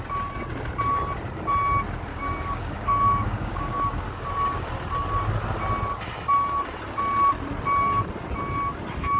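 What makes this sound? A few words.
reversing alarm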